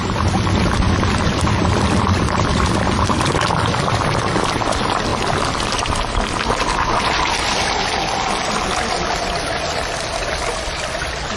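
Steady bubbling, trickling water sound with many small drips and crackles through it, busiest about a third of the way in.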